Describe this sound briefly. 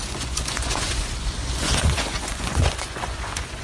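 Leaves and branches rustling and brushing as a person pushes through dense ivy-covered undergrowth.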